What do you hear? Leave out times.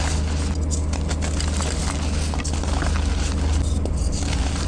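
Soft reformed dyed gym chalk being crushed and crumbled between fingers.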